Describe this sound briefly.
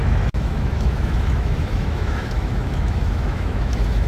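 Steady low rumble of wind on the microphone and tyre noise from a bicycle riding along a paved path.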